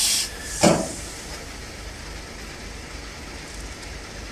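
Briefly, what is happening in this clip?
Electromagnetic sheet metal brake in use.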